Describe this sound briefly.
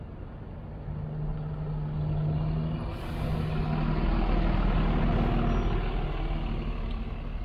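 City bus driving past close by, its engine and tyres getting louder as it passes.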